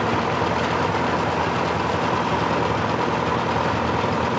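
Small tractor engines running steadily at low speed, an even mechanical hum with a constant high whine over it.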